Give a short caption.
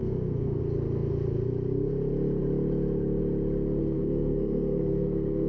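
Polaris RZR XP 1000 UTV's twin-cylinder engine running under way at a fairly steady pitch.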